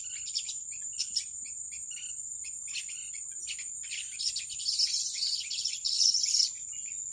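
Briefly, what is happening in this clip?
A steady, high-pitched insect buzz like crickets.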